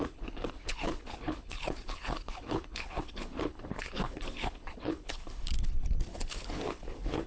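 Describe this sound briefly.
A person chewing mouthfuls of shaved ice.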